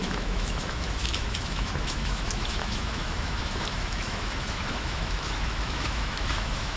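Steady rain falling on hard surfaces, with many scattered drops ticking close by.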